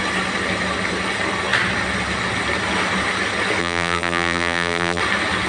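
Thin tomato-and-onion mushroom gravy boiling steadily in a kadai, a continuous bubbling noise with a low steady hum underneath and a small click about one and a half seconds in.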